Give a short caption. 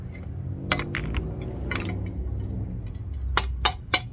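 Metal tongs clinking against metal casting moulds and cast bars: single sharp clinks.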